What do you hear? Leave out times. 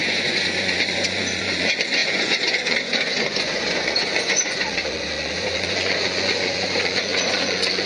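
Heavy diesel earthmoving machinery running steadily, with a rattling metallic clatter.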